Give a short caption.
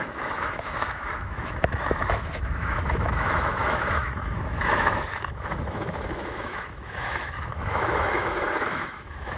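Skis scraping over packed snow through a run of carving turns.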